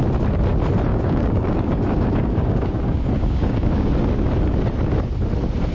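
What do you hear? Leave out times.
Biplane engine running at low power while taxiing, with the propeller wash buffeting the tail-mounted microphone as steady wind noise over a low rumble.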